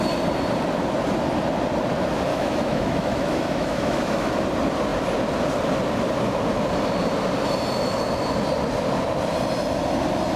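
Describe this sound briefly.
A freight train of ethanol tank cars rolling by at close range: a steady, loud rumble and rattle of steel wheels on the rails, with a faint high wheel squeal now and then.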